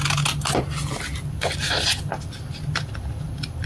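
Scissors snipping through scrapbook paper, several short crisp cuts trimming the overhanging edge of a paper border, most of them in the first two seconds.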